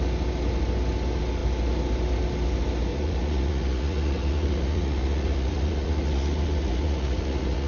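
Steady low rumble of an idling engine with a faint constant hum over it, unchanging throughout.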